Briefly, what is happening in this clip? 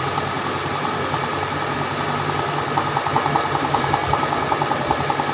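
Usha Janome Allure DLX electric sewing machine stitching continuously while fabric in an embroidery hoop is guided by hand.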